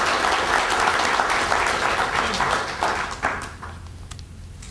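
Audience applauding at the end of a talk: dense clapping for about four seconds that then thins out and dies away.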